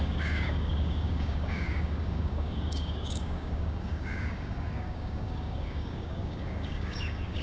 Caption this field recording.
General city ambiance recorded from the flat roof of the very interesting old mosque in Delhi.